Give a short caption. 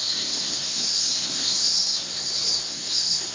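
A dense chorus of cicadas buzzing steadily at a high pitch, with a fast pulsing shimmer.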